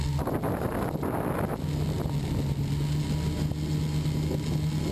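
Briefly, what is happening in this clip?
RC model airplane's engine and propeller running steadily at a constant pitch, heard from a camera mounted on the plane.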